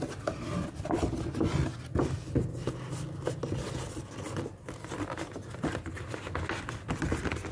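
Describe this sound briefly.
Stiff paper of an old wall calendar being handled, unfolded and creased into a paper bag: irregular crackles, rustles and sharp snaps of the paper, over a low steady background hum.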